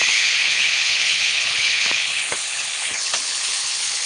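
Chunks of meat sizzling in hot oil in a wok: a steady hiss with a few sharp pops and crackles.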